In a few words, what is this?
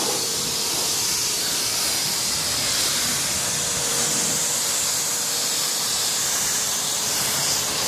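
water spray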